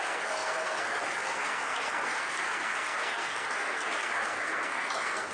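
Congregation applauding in a steady, dense clatter of many hands, with a brief high call near the start.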